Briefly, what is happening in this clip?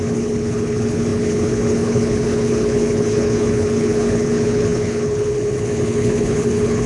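Twin Caterpillar 16-cylinder turbocharged diesels of a Damen ASD 2411 harbour tug running steadily underway, heard on board.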